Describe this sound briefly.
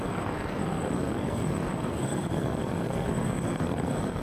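Brushless electric motor and propeller of a FunJet foam RC plane whining, heard through heavy wind rush on its onboard camera.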